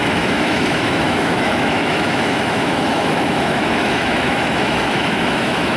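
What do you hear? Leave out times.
Boeing 737-500's CFM56 turbofan engines running at idle.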